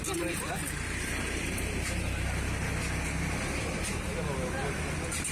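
Low rumble of a passing road vehicle that fades about three and a half seconds in, under background chatter, with a few sharp clinks of steel serving spoons against steel pots.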